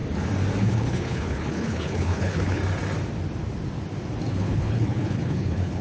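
Road traffic: a steady low rumble of car and bus engines close by.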